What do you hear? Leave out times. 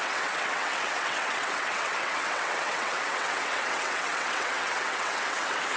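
Congregation applauding: many hands clapping in a long, steady round.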